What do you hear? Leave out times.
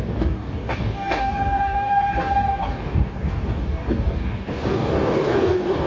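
Passenger train running, with wheels clicking over rail joints.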